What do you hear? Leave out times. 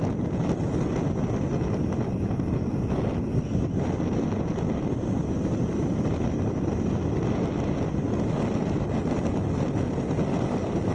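A car cruising steadily at highway speed: even rushing wind and tyre noise, picked up by a camera mounted on the outside of the car.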